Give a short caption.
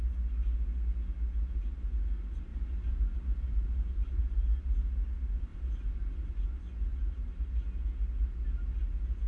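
Steady low rumble of a car driving at highway speed, heard from inside the cabin: tyre, engine and road noise.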